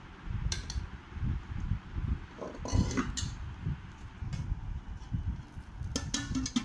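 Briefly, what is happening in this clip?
A few sharp clinks and knocks of a utensil and hand against a stainless steel plate.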